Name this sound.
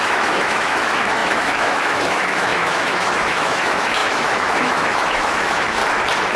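applause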